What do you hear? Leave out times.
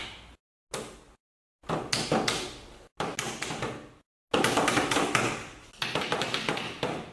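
A series of taps and knocks on a wooden tabletop, some single and some in quick runs, broken by several abrupt silent gaps.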